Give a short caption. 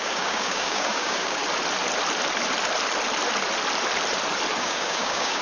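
Small rocky mountain creek running over stones.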